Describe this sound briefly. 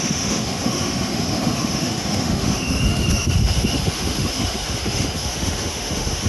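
Electric ride-on toy Jeep running: a steady rumble of hard plastic wheels on asphalt under a faint motor whine, with a few thumps.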